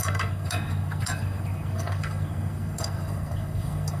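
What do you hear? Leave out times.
Small irregular metal clicks and ticks as the go-kart's centrifugal clutch retaining bolt is threaded in by hand and the clutch parts shift on the shaft.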